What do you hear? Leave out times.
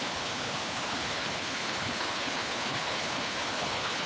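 A tall waterfall plunging into its rock pool: a steady, even rush of falling water that does not change.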